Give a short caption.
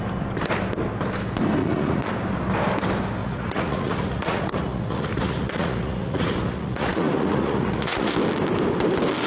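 Many sharp bangs and pops in quick, irregular succession throughout.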